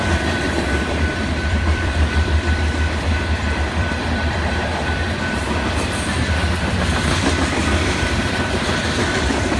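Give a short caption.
Freight train of covered hopper cars rolling steadily past at a grade crossing: a continuous rumble with wheels clacking over the rail joints and a few clanks from the cars, a thin steady high tone running under it.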